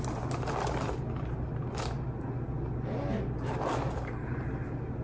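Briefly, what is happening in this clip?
A few faint knocks and scrapes.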